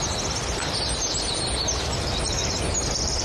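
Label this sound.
chirping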